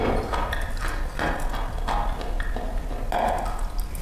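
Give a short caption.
A lump of dry chalk being bitten and chewed close to a lavalier microphone: a run of irregular crisp crunches.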